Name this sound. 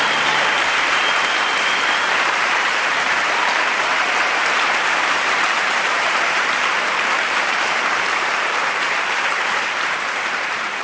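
applause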